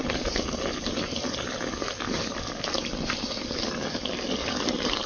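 Water boiling in a metal pot with grilled catfish pieces in it: a steady bubbling hiss dotted with many small pops, starting a moment in.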